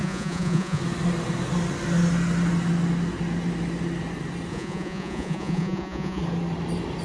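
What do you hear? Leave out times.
TTC Toronto Rocket subway train pulling out of the station: its traction motors give a steady hum over the rumble of steel wheels on the rails.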